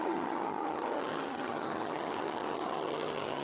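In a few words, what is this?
race cars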